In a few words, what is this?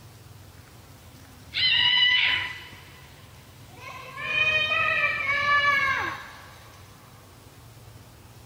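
animal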